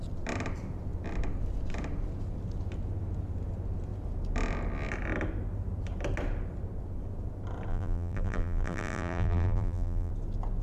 Antalgė, Lithuania, abandoned school entrance door
abandoned school: entrance door swaying in the wind
Utenos apskritis, Lietuva